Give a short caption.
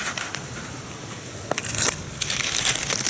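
Dry leaf litter and grass rustling in irregular bursts with small clicks, as a hand parts the forest floor around a mushroom.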